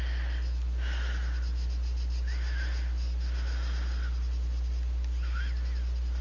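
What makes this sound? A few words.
pencil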